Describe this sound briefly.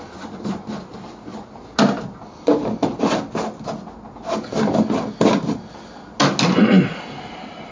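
Irregular knocks, clatters and rustles of hands handling a plastic oil bottle and the cardboard box of a new oil filter on a metal wing top.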